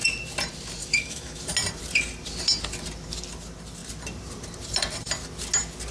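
Rusted, threaded blade tilt shaft and its handwheel on an old Sears contractor table saw being turned out of the housing by hand: irregular metallic clinks and ticks, some ringing briefly, with a lull in the middle.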